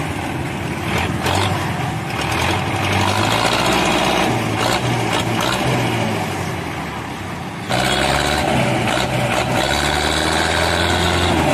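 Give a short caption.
Belarus tractor's diesel engine working hard against the drag of a trailer piled high with sugarcane in soft mud.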